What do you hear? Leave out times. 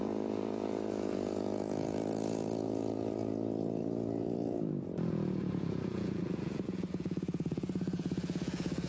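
Motorcycle engine running and revving as the bike is ridden past.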